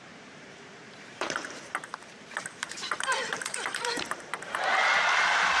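Table tennis rally: the ball clicks in a quick, irregular run of sharp taps off bats and table. Then crowd applause swells as the point ends.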